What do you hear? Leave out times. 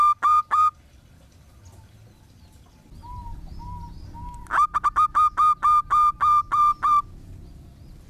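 Zebra dove (perkutut) cooing.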